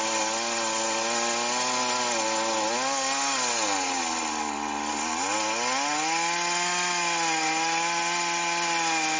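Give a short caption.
Two-stroke chainsaw running at high revs, starting suddenly. Its pitch drops and recovers several times, as the engine is loaded down in a cut through wood.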